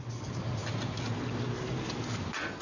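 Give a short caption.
An empty aluminium drink can thrown against a wall-mounted litter bin hits it with a sharp clank.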